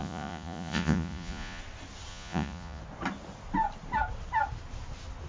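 A turkey gobbling: a quick run of three warbling notes about three and a half seconds in. A few sharp knocks come before it, the loudest a little over half a second in.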